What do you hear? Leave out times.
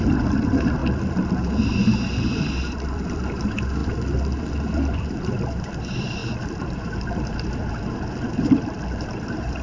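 Underwater scuba breathing through a regulator.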